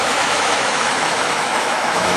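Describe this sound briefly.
Street traffic on a wet road, with cars hissing past and a CLRV streetcar running on its rails.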